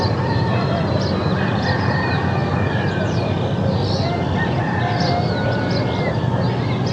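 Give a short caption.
Forest ambience of many birds calling at once: overlapping chirps and whistled notes over a steady background hiss.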